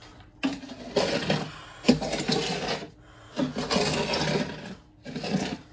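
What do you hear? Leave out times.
Irregular bursts of rustling and clatter, about four of them, from objects being handled and moved close to the phone's microphone.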